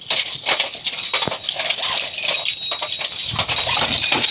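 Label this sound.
handling noise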